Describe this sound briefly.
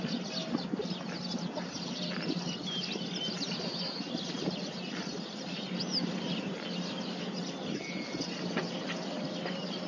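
Outdoor ambience: small birds chirping on and off over a steady low hum.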